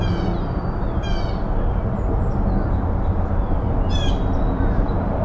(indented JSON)
{
  "title": "Upper Deerfield Township, NJ, USA - park drive",
  "date": "2016-12-04 09:20:00",
  "description": "geese, mallards, blue jays and other birds compete with nearby road traffic noise",
  "latitude": "39.45",
  "longitude": "-75.23",
  "altitude": "1",
  "timezone": "GMT+1"
}